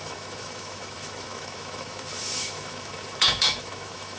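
Chicken strips frying in a pan with a steady sizzle. About three and a half seconds in come two sharp metal knocks, a spoon against the pan.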